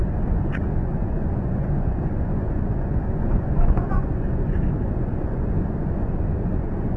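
Two house cats scuffling: a brief thump and scramble about three and a half seconds in, over a steady low background rumble, with a few faint clicks about half a second in and near the end.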